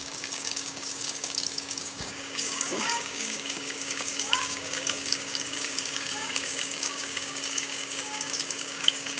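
Food frying in hot oil, a steady crackling sizzle.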